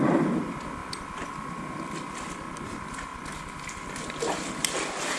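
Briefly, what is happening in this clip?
Handling of a light spinning rod and reel: scattered small clicks and soft bumps from fingers working the reel and line, over a faint steady hum.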